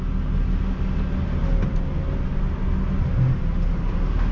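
Isuzu Giga concrete mixer truck's 14,250 cc diesel engine running steadily while driving, a low even hum heard inside the cab.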